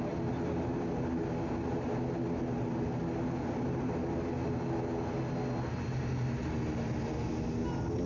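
ATR 72-500's Pratt & Whitney PW127 turboprop engines and propellers droning steadily, heard from inside the cabin; near the end the pitch starts to rise as power comes up for the takeoff.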